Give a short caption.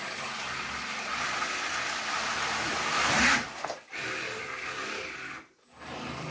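Salvaged Milwaukee drill motor, run straight off its armature without the gearbox, spinning a 3D-printed jet pump impeller under water: a motor whir over churning, splashing water.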